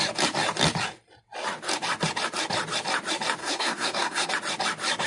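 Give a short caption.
A 35-degree fret-end bevel file in a block holder stroked quickly back and forth along the ends of extra-hard Gold EVO frets, beveling them.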